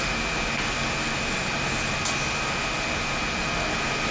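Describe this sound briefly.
Steady room hiss with a faint high-pitched whine, broken by a few small sharp clicks and taps of small tools and pieces being handled on a worktable.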